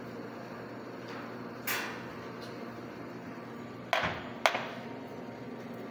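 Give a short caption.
Steady machine hum from the espresso bar.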